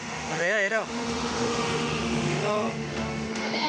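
Street traffic noise: a motor vehicle's engine running with a steady low hum and a rush of road noise that grows louder about a second in, under brief snatches of people's voices.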